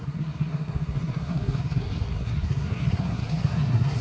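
Motorcycle engine running at low speed, a steady low putter that grows a little louder about half a second in.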